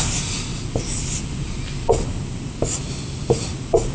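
Dry-erase marker on a whiteboard, a few short, faint taps and strokes spaced roughly a second apart as lines are drawn.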